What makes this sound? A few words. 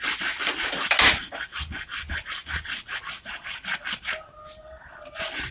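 stirring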